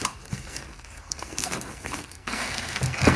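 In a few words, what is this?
packaging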